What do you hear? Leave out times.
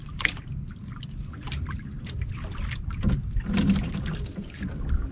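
Seawater lapping and sloshing against a small outrigger boat's hull and bamboo floats.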